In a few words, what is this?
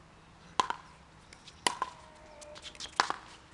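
ball hits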